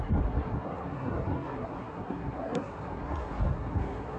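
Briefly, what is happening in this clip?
Honeybees buzzing steadily around an open hive, with several gusts of wind rumbling on the microphone.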